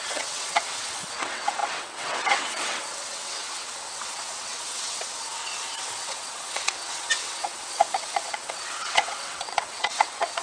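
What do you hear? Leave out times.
Hard plastic steering-wheel centre cap being pressed and fitted onto a riding mower's steering wheel hub by hand. It makes scattered clicks and taps.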